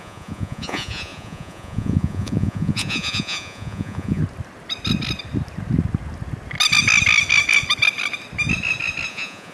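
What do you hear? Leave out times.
A bird calls in loud bursts of rapid, chattering notes, several times over.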